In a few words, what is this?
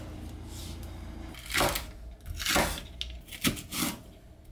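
knife chopping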